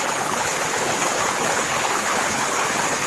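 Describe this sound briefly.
Shallow rocky stream flowing over a small cascade between boulders: a steady, unbroken splash and rush of white water.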